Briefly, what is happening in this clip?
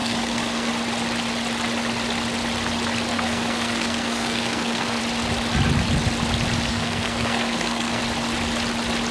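Water splashing and trickling steadily as it spills over the scalloped rims of a tiered stone garden fountain into the bowls and basin below. A steady low hum sits underneath.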